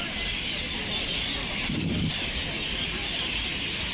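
Open-air ambience: a steady high hiss, with one brief low rumble about two seconds in.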